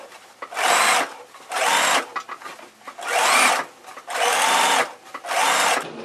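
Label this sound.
sewing machine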